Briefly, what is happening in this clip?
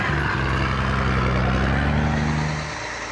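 Heavy diesel engine of a Mercedes-Benz truck running hard under load.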